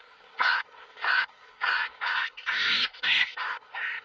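A baboon giving a rapid series of short shrieking calls, about two a second, each rising and then falling in pitch. It is in distress, its fist full of seeds and trapped in a hole in an anthill.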